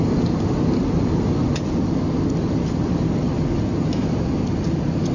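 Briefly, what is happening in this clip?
Steady cabin noise of a jet airliner in flight, engines and airflow heard from inside the cabin as an even low rumble that does not change.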